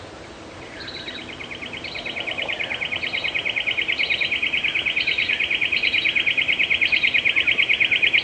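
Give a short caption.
Outdoor animal calls.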